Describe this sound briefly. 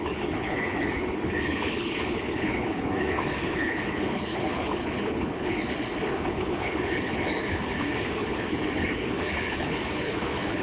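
Freight train of covered hopper cars rolling steadily past, its steel wheels squealing against the rails in thin, high, wavering tones over a continuous rolling rumble.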